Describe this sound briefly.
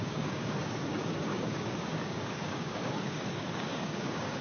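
Steady drenching rain falling during a thunderstorm, with thunder rumbling under it.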